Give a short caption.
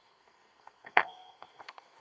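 A few sharp knocks.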